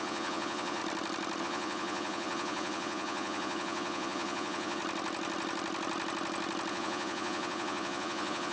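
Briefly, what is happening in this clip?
Single-cylinder horizontal diesel engine of a two-wheel walking tractor running steadily at low speed.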